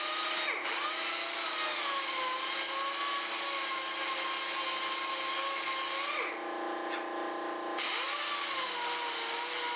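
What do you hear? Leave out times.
Small handheld round-pad power sander running steadily on the top seam of a fiberglassed model-jet fuselage. Its high whine dips and wavers several times as it is pressed into the work.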